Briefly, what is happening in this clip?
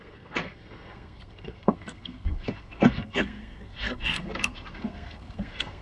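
Gloved hands handling a plastic wiring-harness connector and corrugated plastic wiring loom: irregular clicks, taps and rustling.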